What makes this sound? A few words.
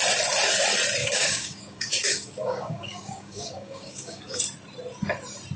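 sewing machine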